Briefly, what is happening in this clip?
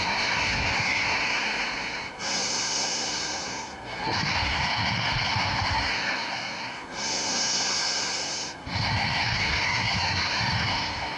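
A woman breathing slowly and audibly while holding a yoga back bend (bridge pose).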